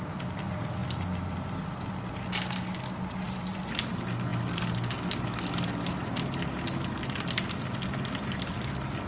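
Thick tteokbokki sauce simmering in a frying pan, bubbling with irregular small pops and crackles over a steady low hum.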